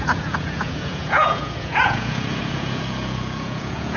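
A dog barks three times, spaced out, over a steady low drone of passing motorbike and scooter traffic; a quick run of short sharp sounds comes right at the start.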